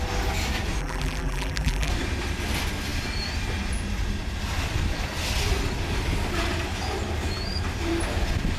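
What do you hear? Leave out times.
Freight train of covered grain hopper cars rolling past close by: a steady low rumble of wheels on rail, with scattered clicks from the wheels.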